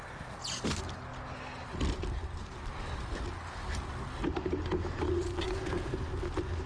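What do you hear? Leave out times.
Wind on the microphone and a race bicycle rattling and jolting over rough ground.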